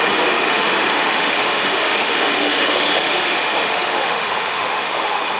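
Train of SNCB couchette coaches rolling past on the station tracks: a steady noise of wheels on rail that eases off near the end as the last coach moves away.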